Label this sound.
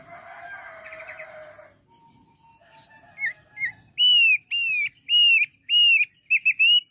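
songbird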